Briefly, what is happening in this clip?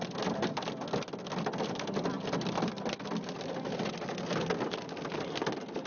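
Hail pelting a car, heard from inside the car: a loud, steady, dense clatter of countless small impacts on the body and glass.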